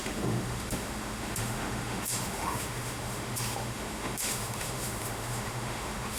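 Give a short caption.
Close-miked chewing and mouth sounds of someone eating a soft layered sponge cake with cream, with many short lip smacks and clicks scattered throughout. A steady low hum runs underneath.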